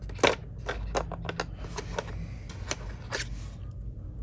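Clicks and light rattles of a hard-plastic board-game miniature being taken from its plastic tray insert and handled in the fingers: one sharp click about half a second in, then several lighter clicks.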